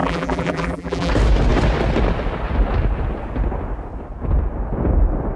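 Wind buffeting the microphone: a low rumble under a rushing noise that turns duller toward the end.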